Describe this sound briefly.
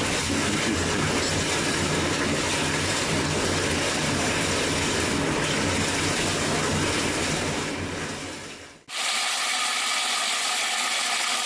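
Indoor swimming-pool hall ambience: water sounds over the hall's steady low hum.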